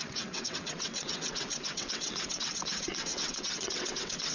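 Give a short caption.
A fly reel's click-and-pawl mechanism ratcheting in a fast, even run of clicks while a hooked fish is played on the line.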